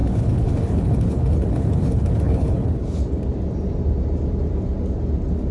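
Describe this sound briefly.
Cabin noise of an Airbus A350-900 rolling on the ground after landing: a steady low rumble from its Rolls-Royce Trent XWB engines and the airframe, slowly getting quieter as the aircraft slows.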